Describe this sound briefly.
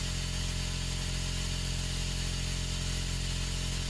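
Compressed-air vacuum brake bleeder hissing steadily as it draws brake fluid through the caliper's bleed nipple, pulling only a little fluid through.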